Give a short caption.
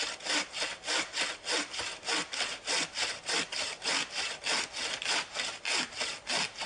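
A log being cut by hand with a wooden frame bucksaw.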